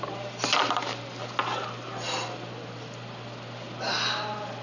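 A lifter's heavy breathing during barbell rows: short forceful exhales about every two seconds, a grunt with a clatter of the bar about a second in, and a sharp metallic click of the plates. A steady low hum runs underneath.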